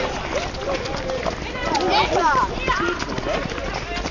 Eversten Holz, Oldenburg - Brunnenlauf, kids marathon
a flock of kids running-by, people clapping, forest ambience
(Sony PCM D50, Primo EM172)